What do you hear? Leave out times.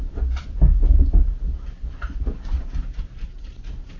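A cloth rubbing back and forth over a Kubey Anteater folding knife's steel blade, polishing at rust spots.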